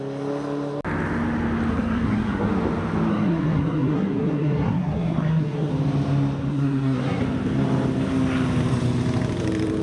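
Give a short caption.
Sport motorcycles passing one after another through a curve, engines revving: the pitch falls as they slow into the bend and rises as they accelerate out. The sound changes abruptly several times.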